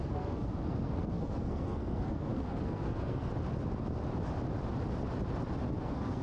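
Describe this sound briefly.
Steady road and wind noise of a car driving, picked up by a dashcam microphone inside the car: a deep, even rush with no distinct engine note or other events.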